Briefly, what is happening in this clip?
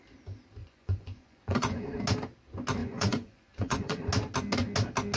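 Keys being pressed on a rotring CS 100 keyboard, in bursts of rapid plastic clicks broken by short pauses. A low hum comes and goes with the bursts.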